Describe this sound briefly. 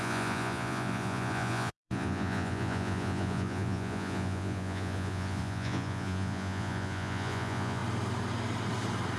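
Komatsu D53P bulldozer's diesel engine running steadily, its pitch sagging and rising again a few times as it works.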